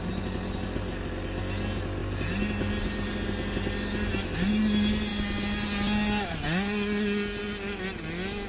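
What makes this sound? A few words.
dirt bike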